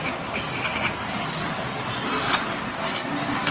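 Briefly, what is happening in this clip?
Wet slate pencils being scraped clean with a small blade over a glass bowl of water, a steady scraping rasp with a few sharp clicks as pencils knock against each other and the glass.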